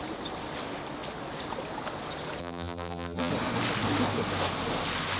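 Floodwater sloshing and splashing as people wade through it and scoop it out by hand. Louder and brighter splashing from just past halfway.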